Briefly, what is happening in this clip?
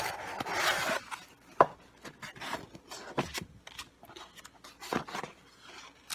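A cardboard box being opened and unpacked by hand.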